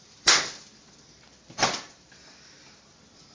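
Two sharp smacks about a second and a half apart, each dying away quickly.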